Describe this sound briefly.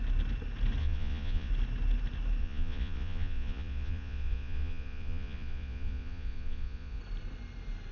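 Honda Gold Wing touring motorcycle riding along a winding road.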